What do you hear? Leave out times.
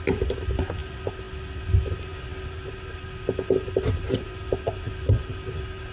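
Scattered small clicks and knocks of a screwdriver against a motorcycle brake master cylinder as its piston is held in and the retaining lock is worked into its groove.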